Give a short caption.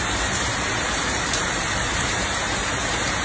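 Heavy rain falling steadily on a wet paved driveway and puddles, an even hiss.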